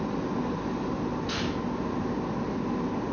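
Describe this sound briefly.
Steady hum and rumble inside the carriage of a JR East 701 series electric train.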